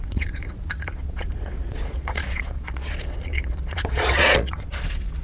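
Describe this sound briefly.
Close-miked chewing and wet mouth clicks of someone eating rice and curry by hand.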